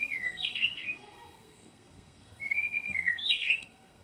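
A songbird in an aviary calls the same short phrase twice, about two and a half seconds apart. Each phrase is a wavering falling whistle followed by a quick rising-and-falling note.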